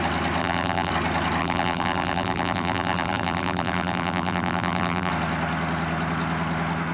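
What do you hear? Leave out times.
Inside the cabin of a 1993 Chevrolet Corvette (C4), its V8 drones steadily at constant revs over tyre and wind noise as the car cruises.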